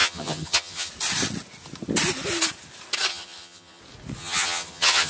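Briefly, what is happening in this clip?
A steel hoe digging into wet clay mud, with irregular sharp knocks of the blade and scraping, crunching bursts as clods are chopped and turned over.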